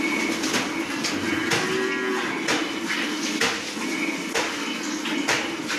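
A cow moos once, about two seconds in, over a roughly once-a-second series of short hissing squirts of milk into a steel bucket as the cow is milked by hand.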